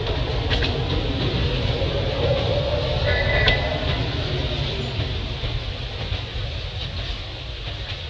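Steady low rumble, with a few faint clicks and a brief high chirp a little over three seconds in.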